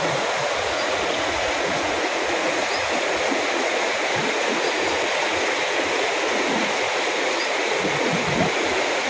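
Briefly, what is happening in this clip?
Floodwater rushing down a street: a steady, churning noise of fast-flowing water.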